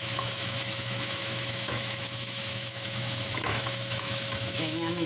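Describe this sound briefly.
Chicken pieces sizzling steadily in hot oil in a nonstick pot, with scattered light clicks and a steady hum underneath.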